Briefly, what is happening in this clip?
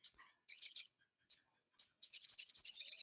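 Olive-backed sunbird calling: sharp, high single chips mixed with fast chattering trills.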